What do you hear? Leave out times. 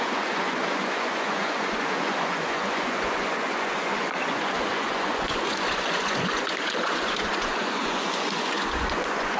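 Shallow creek water rushing steadily over a riffle.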